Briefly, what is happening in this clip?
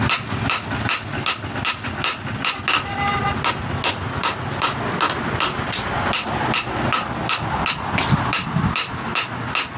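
Hand hammer forging a piece of hot tractor disc plough steel on a small post anvil.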